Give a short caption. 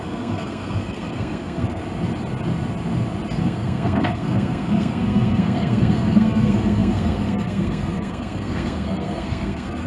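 Blackpool 'Millennium' double-deck tram 707 running along street track, heard from the driver's cab: a steady rumble of motors and wheels that swells and eases.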